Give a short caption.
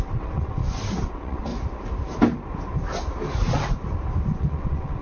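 Long cardboard shipping boxes being handled and slid against each other: rubbing and scraping of cardboard.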